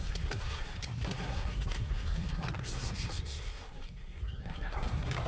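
Water sloshing at a rocky shoreline over a steady low rumble, with scattered sharp clicks.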